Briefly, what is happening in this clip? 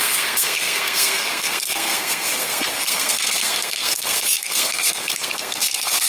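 Metal carabiners and a zip-line pulley trolley clinking and rattling as they are handled and clipped onto a steel cable.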